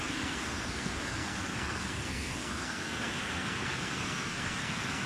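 Steady rush of a shallow stream running over stones.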